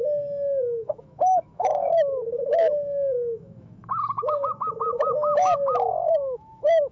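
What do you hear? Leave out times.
Recorded cooing of three dove species overlapping in repeated phrases: spotted dove, zebra dove and barbary dove. Lower cooing phrases alternate with runs of fast, high, pulsed notes, with a few short sharp clicks between them.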